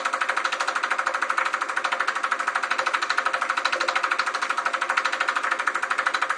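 Sankyo Dualux 1000 8mm movie projector running, its film transport making a rapid, even clatter over a steady motor hum.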